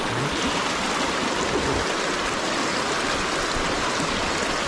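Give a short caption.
Small rocky creek rushing steadily over stones and shallow riffles.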